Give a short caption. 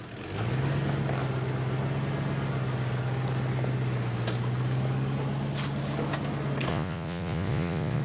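First-generation (ZJ) Jeep Grand Cherokee's engine pulling under load as it crawls up a steep rock climb, rising in short revs several times.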